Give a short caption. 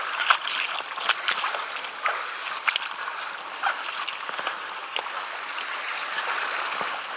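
Shallow seawater splashing and sloshing around boots wading through it, a steady wash dotted with many small sharp ticks and knocks.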